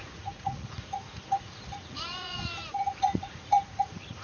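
A desi sheep bleats once, a wavering call lasting under a second, about halfway in. Short, high single-pitch pings repeat throughout, the loudest near the end.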